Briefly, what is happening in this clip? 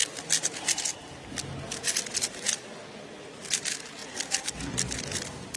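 Rapid clicking of a stickerless 3x3 speedcube's layers being turned by hand, in quick irregular runs of clicks.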